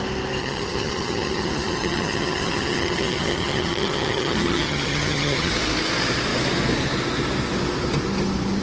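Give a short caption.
Zetor tractor engine running steadily while pulling a Welger RP445 round baler.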